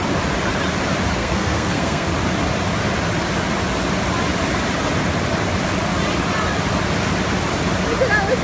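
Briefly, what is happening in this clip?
Steady rush of water streaming over the ride surface of an indoor standing-wave surf simulator.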